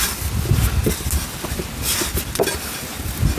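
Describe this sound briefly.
Hands kneading and pressing down risen bread dough in a plastic bowl: soft, irregular squishing and rustling.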